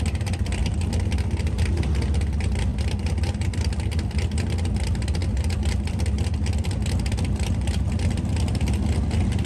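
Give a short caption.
Drag race car engine running loud and steady, with no clear rev-up or launch.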